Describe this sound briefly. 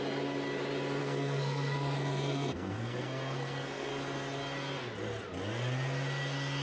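Stihl hand-held leaf blower running at full throttle with a steady high pitch.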